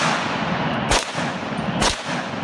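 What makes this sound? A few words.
rifle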